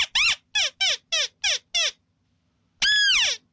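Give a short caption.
White-browed crakes giving their chattering call.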